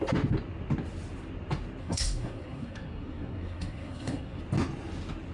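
Scattered clicks and taps from a cardboard box being handled and a folding knife worked at its taped seal, with one sharper, louder scrape a little over one and a half seconds in.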